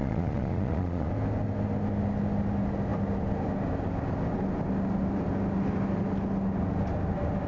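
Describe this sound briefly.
Detroit Diesel 8V71 two-stroke V8 diesel of a 1972 Flxible New Look transit bus running under way, heard from inside the bus together with road noise. The engine's steady hum shifts in pitch several times as the bus drives along.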